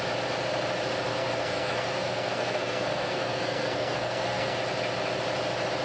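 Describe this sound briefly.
Hydraulic press's electric pump motor running steadily: an even hum with a whine above it, unchanging throughout.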